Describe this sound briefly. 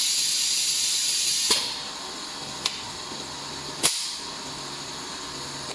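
Pneumatic cylinders on a PVC refrigerator door gasket welding machine clacking as they actuate.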